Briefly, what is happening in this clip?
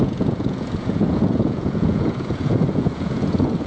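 Strong wind buffeting the microphone: a loud, uneven low rumble.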